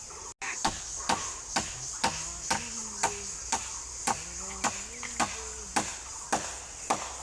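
Sharp strikes repeated at an even pace, about two a second, like wood being chopped or hammered, over a steady high insect hiss.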